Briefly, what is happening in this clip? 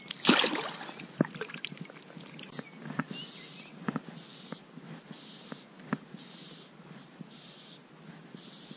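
Water sloshing and splashing in a river.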